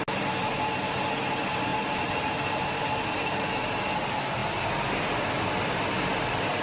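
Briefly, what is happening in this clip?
Jet engine noise heard from inside an aircraft cabin in flight: a steady, loud rush with a few constant whining tones over it.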